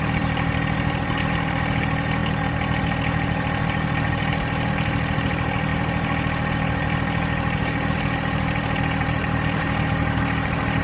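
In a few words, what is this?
tractor engine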